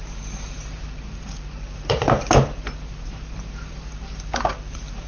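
A quick run of three sharp metallic clicks and clacks, then two softer ones about two seconds later, as a wire crimping tool and small metal spade terminals are handled on a wooden workbench. A steady low hum runs underneath.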